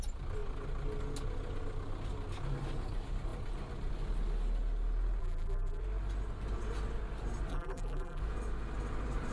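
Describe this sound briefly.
Zetor 7211 tractor's 3.6-litre four-cylinder diesel engine running steadily under way, heard from inside the cab.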